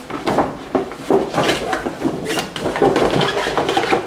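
Brown paper shopping bag rustling and crinkling as a flat cardboard box is pulled out of it, with irregular crackles and light knocks of cardboard.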